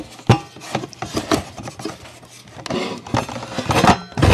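Clicks, knocks and rattles of a Ryobi cordless circular saw being handled against a wooden board while its base plate is set for depth of cut. The saw is not running. There is a sharp knock about half a second in and a louder clattering rustle near the end.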